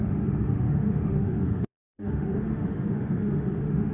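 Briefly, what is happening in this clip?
Steady low rumble of engine and airframe noise heard inside a Boeing 787 cabin as the airliner taxis.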